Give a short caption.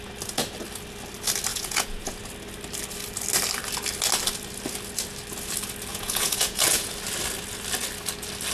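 Plastic and foil trading-card packaging being handled.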